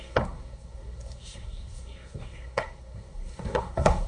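Wooden spatula scooping cooked khichdi from a frying pan onto a ceramic plate, with a few light knocks and scrapes of the spatula against the pan and plate.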